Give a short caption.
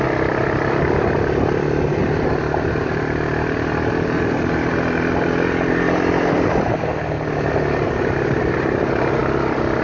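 Quad bike engine running under way, its pitch rising and falling with the throttle.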